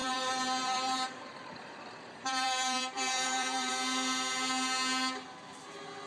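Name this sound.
air horn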